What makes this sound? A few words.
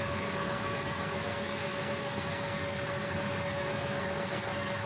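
machinery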